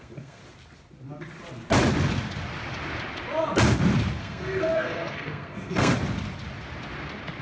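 Three long-range rifle shots fired from the prone position, about two seconds apart, each cracking loudly and trailing off in a long rolling echo.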